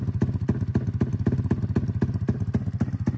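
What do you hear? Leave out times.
Custom 300cc big-bore, stroker-crank Honda Grom single-cylinder engine idling through an aftermarket exhaust.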